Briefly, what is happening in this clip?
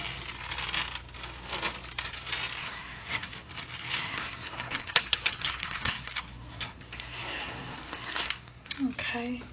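Long acrylic fingernails scratching and tapping over a refrigerator door's textured surface: a continuous crackly scratching dotted with many sharp little taps.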